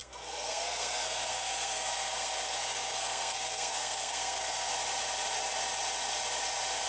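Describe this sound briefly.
Handheld hair dryer blowing: a few clicks.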